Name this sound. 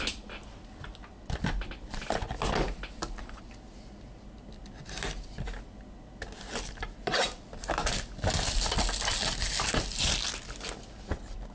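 card pack wrapper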